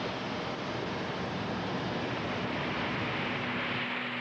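A steady rushing noise with no clear source. Near the end a low held note comes in.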